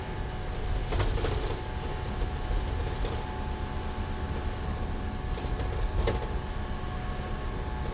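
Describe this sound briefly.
Cabin noise of a moving Isuzu Almazora minibus: a steady low engine and road rumble with a constant drone.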